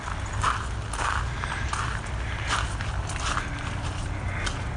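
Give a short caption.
Irregular crunching and crackling of ice, many sharp clicks at uneven spacing, over a low steady rumble.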